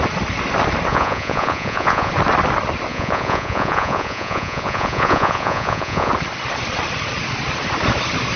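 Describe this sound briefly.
Passenger train running along the rails, heard from an open carriage window.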